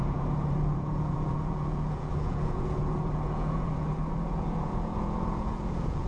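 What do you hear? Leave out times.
Car engine pulling at about 4,000–5,000 rpm at speed, heard from inside the cabin over steady road and wind noise. The engine note holds fairly even with small dips and rises as the throttle is eased and reapplied.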